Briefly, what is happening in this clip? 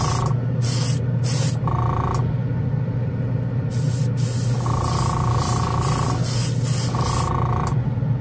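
GSI Creos PS-289 airbrush with a 0.3 mm needle spraying metallic paint in repeated short bursts of hissing air as the trigger is pressed and released, several bursts carrying a whistling tone. A steady low hum runs underneath.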